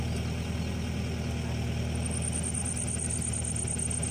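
A diesel engine idling steadily with an even low hum. A thin, high-pitched trill sounds over it for about two seconds from about halfway through.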